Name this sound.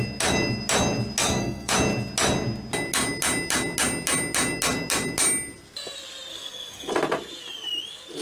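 hammer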